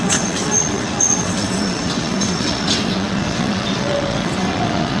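Steady hum of air-conditioning units, with scattered light clicks and a few short, high chirps.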